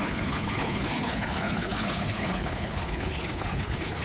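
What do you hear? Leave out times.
Steady road traffic on a city street: vehicles passing.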